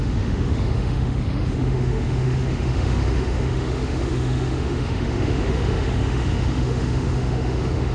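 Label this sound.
boat engine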